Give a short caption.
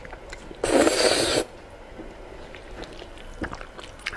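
Close-miked slurping and chewing of saucy instant noodles: about five loud slurps spread through, with soft wet chewing and mouth clicks between them.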